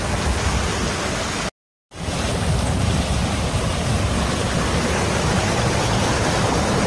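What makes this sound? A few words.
stream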